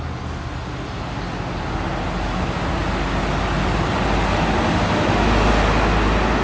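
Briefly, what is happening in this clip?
A road vehicle passing by.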